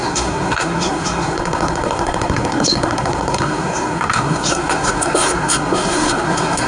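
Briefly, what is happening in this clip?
A spoon scraping and clacking against the inside of a ceramic-coated pan while flour is stirred into a thick sweet-potato dough, in many short irregular strokes.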